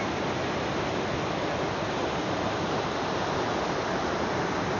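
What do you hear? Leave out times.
Breaking ocean surf on a beach: a steady wash of rows of large breakers, over five feet high, raised by a distant hurricane's swell.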